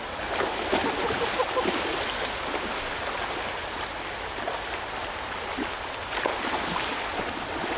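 Steady rushing of a river's flowing current.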